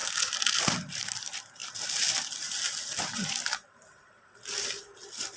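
Clear plastic packaging on folded suits crinkling and rustling as hands handle and shift the packets, with a brief pause about three and a half seconds in.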